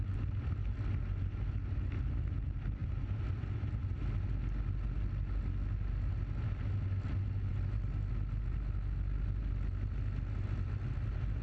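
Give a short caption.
Briggs & Stratton Animal single-cylinder four-stroke kart engine running steadily at racing speed, heard through an onboard camera with a heavy wind rumble on the microphone. The pitch stays level with no shifts or sudden sounds.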